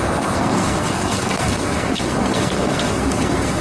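Moose calves browsing on cut birch branches: leaves rustling and small crackling clicks as they pull off and chew the leaves, with one sharper click about one and a half seconds in.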